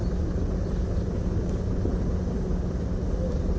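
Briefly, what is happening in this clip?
Steady low rumble of outdoor background noise.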